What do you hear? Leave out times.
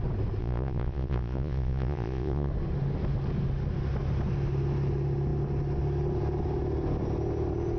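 Ford 7.3 Power Stroke turbo-diesel V8 pulling a loaded trailer on the road, heard from the trailer behind the truck, with wind and road noise. The engine note shifts in pitch several times as it goes.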